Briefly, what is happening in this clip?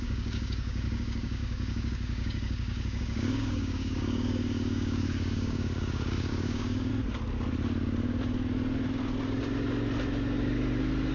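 KTM 1290 Super Adventure R's V-twin engine running at low revs while riding a gravel track.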